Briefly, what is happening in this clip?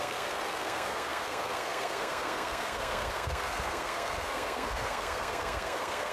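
Shallow river water running steadily over a cobble riffle, a soft, even rush of small ripples and trickles.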